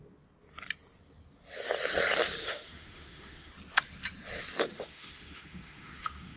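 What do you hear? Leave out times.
Close-miked eating: a person biting and chewing crunchy food.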